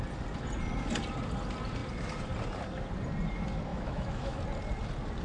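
Bicycle ride noise: steady low rumble of wind on the microphone and tyres rolling on the path, with a short high squeak repeating about once a second and a sharp click about a second in.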